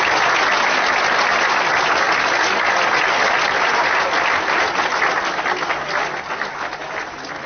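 Audience applauding, the clapping dying away over the last few seconds.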